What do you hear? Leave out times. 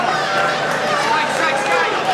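Crowd of spectators shouting and yelling over one another, many raised voices at once, at a steady level.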